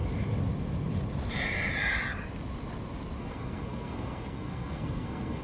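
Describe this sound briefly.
Gusty wind buffeting the microphone, with sea surf behind it. A nylon rain jacket rustles as it is put on and fastened.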